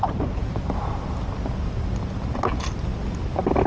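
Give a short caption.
Long metal forceps unhooking a lure from a small pike's mouth: scattered sharp clicks and scrapes of metal on the hooks.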